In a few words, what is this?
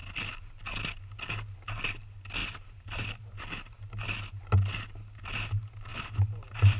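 footsteps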